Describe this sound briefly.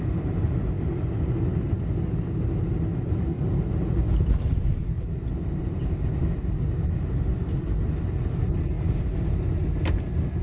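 Cabin noise of a Boeing 747-400 landing: a loud, steady low rumble as the jet touches down and rolls out along the runway with its spoilers raised.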